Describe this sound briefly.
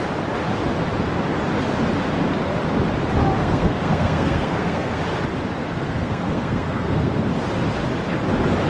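Steady rush of wind on the microphone and water from a passing inland cargo ship's bow wave, with the ship's diesel engine running underneath.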